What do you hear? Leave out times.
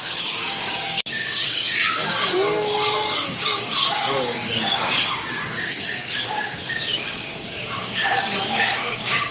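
Many small caged pet birds chirping at once, a dense, steady chorus of rapid high calls, with voices underneath.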